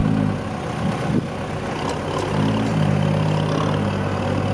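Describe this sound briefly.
Kubota farm tractor's diesel engine working, its pitch rising and falling with the load.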